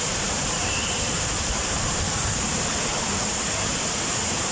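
Small rock waterfalls splashing steadily into a koi pond, with a constant high-pitched hiss over it.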